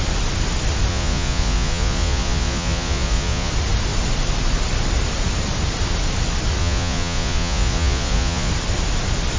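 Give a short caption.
Steady white noise: an even, unchanging hiss.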